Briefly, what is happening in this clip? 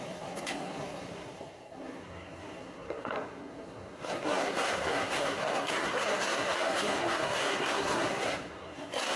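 Hand saw cutting through a strip of wood in quick, even back-and-forth strokes, in several long runs with short pauses between.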